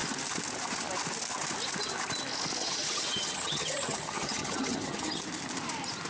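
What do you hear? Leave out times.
Hoofbeats of a ridden horse moving over a sand arena, a steady run of soft clip-clops.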